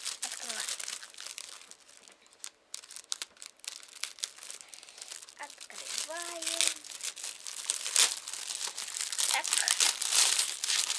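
Thin plastic wrapping film crinkling and rustling as it is handled and peeled off a tablet case. It goes quieter and sparser for a few seconds, then grows louder and busier in the second half.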